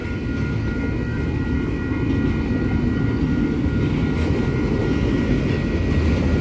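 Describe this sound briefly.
Loaded double-stack container well cars rolling past at steady speed, a continuous low rumble of steel wheels on rail with a few sharp clanks. Over it, the grade-crossing warning bell rings steadily.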